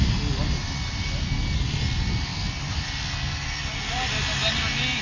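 Outdoor ambience: a dense low rumble like wind on the microphone, under a steady distant engine-like drone, with faint voices.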